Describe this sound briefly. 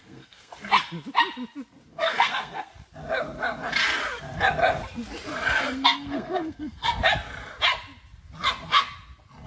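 A dog barking over and over in short, irregular barks.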